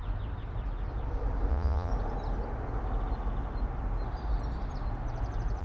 all the mornings of the ... - apr 9 2013 tue